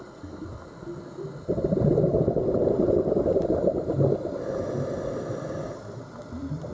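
Underwater, a scuba diver's exhaled breath bubbles out of the regulator: a sudden burst of gurgling about one and a half seconds in that holds for a couple of seconds and then fades out.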